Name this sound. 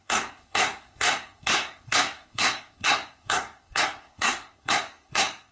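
hammer on anvil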